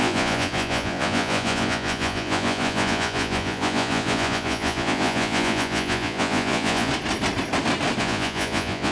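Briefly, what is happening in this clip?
Norfolk Southern coal train's open-top hopper cars rolling past close by, their steel wheels clattering rapidly and steadily on the rails.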